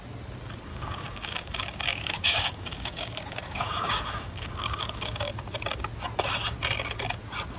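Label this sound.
scissors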